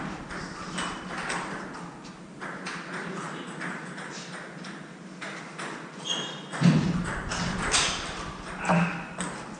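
Table tennis rally: the ball clicks off the paddles and bounces on the table in quick irregular taps, with sneakers squeaking and thudding on the wooden court floor. The heaviest thud comes about seven seconds in. The hard walls of the squash court make it echo.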